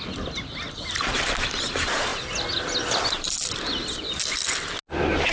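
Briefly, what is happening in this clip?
Birds chirping in the background over low outdoor noise, with a few sharp clicks scattered through.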